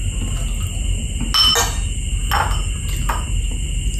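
A metal utensil clinking against a ceramic plate while eating: two quick ringing clinks about one and a half seconds in, the loudest, then a couple of softer clicks.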